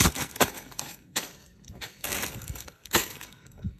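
Packaged cheese grabbed off a store shelf and dropped into a plastic shopping cart: an irregular run of plastic crinkles, knocks and clatters, densest in the first second.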